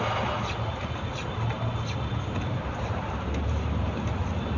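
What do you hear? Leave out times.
Steady low rumble of a motor vehicle.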